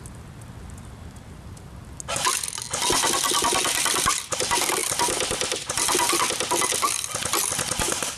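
Barra 400E electric BB rifle firing several long full-auto bursts starting about two and a half seconds in, a fast mechanical rattle of the battery-driven gearbox, with steel BBs striking a tin can.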